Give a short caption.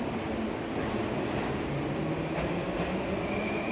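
81-726.1 "Baltiets" metro train departing and accelerating away: its traction drive whine climbs steadily in pitch as it picks up speed, over a steady rumble of wheels on rail.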